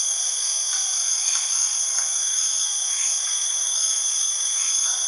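Steady, high-pitched insect chorus, several trills sounding at once without a break, with a few faint short chirps now and then.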